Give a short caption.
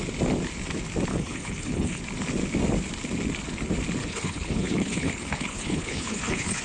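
Mountain bike ridden over a rocky trail: irregular knocks and rattle from the bike, with wind buffeting the microphone.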